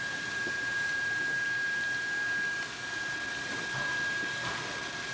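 Steady rushing hiss of steam venting from a California Western steam locomotive standing at a water tower, with a thin steady high tone over it.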